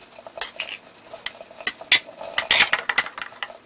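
Metal spoon scraping and clinking against a porcelain bowl and ceramic cups while scooping a saucy chicken mixture, in irregular taps and short scrapes.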